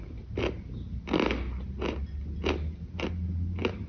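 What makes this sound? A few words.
chewing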